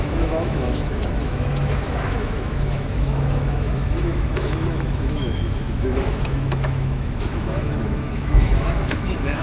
On the square in front of the church the organ is still audible, but the people, already preparing for the party at the evening do not care.
Aarau, Switzerland